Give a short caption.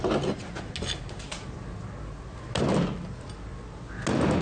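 Steel cleaver chopping a whole fish on a wooden chopping block.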